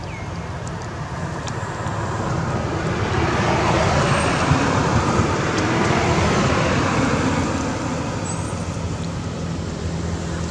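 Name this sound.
motor vehicle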